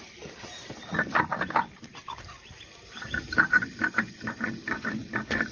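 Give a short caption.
Stone roller rubbing green chillies and cumin seeds on a flat sil grinding stone.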